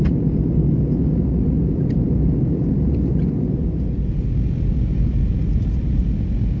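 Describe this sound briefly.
Steady rumble of an airliner in flight heard from inside the passenger cabin: engine and airflow noise during the descent.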